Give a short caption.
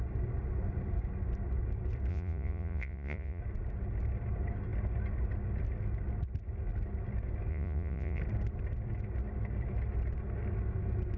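Wind buffeting the microphone of a moving bicycle, a steady low rumble, with road noise and scattered clicks and rattles from the bike.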